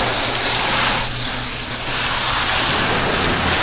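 Water spraying steadily against the painted door panels of a pickup truck, rinsing off iron remover.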